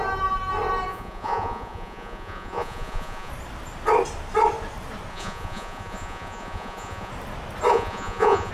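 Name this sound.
dog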